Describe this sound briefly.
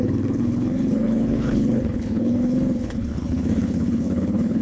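Kawasaki KFX 700 V-Force quad's V-twin engine running under a varying throttle while riding over dirt, its pitch rising and falling again and again.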